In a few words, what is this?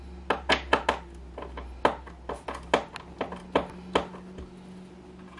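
hand tools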